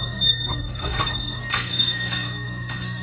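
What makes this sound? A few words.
ticking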